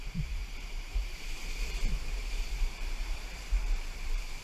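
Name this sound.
river rapids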